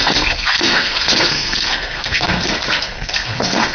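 Water splashing and sloshing in a shallow pool: irregular small splashes, with one sharp click about two and a half seconds in.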